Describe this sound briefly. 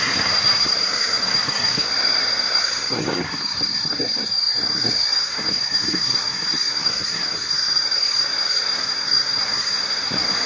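Mikado Logo 600 electric radio-controlled helicopter in flight: a steady high-pitched whine over the rushing of the rotor blades, swelling and fading as it flies past.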